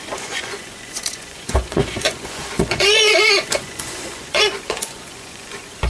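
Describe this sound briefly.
Crafting handling noise: scattered light taps and clicks as card stock and a small clear plastic container are handled and set down on a wooden desk.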